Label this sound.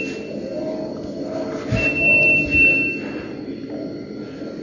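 washing machine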